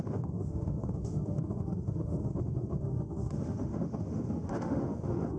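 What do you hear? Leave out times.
Strong wind buffeting the microphone on the deck of a sailing ship, a loud, steady low-pitched noise.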